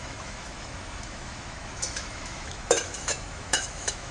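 A metal spoon clinking sharply against a steel bowl about five times in the second half, scraping ground masala paste out into a clay cooking pot, over a steady background hiss.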